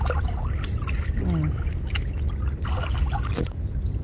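Pond water splashing and sloshing around a person wading waist-deep while handling a gill net, in several short splashes. A sharp splash about three seconds in is the loudest sound.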